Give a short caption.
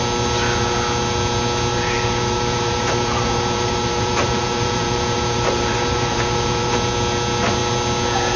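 Steady electrical hum made of several constant tones over a low hiss, with a few faint, scattered clicks.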